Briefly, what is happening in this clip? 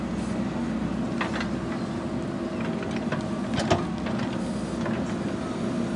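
JCB 3DX Super backhoe loader's diesel engine running steadily under digging load. A few sharp knocks come through.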